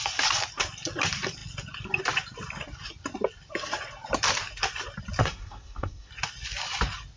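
Asian elephant feeding on vegetation: irregular crunching and rustling of leaves and stems, with a few sharper snaps.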